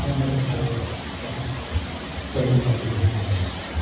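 Speech: a man talking in a low voice, his words running on in short phrases.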